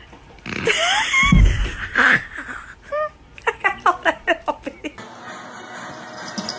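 A loud thump amid a noisy scuffle and a few high cries sliding up and down, then a person laughing in quick short bursts for about a second and a half.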